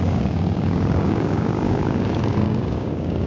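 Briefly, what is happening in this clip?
Many cruiser motorcycles riding past in a procession: a steady mass of engine drone, with single bikes' engine pitch sliding as they go by.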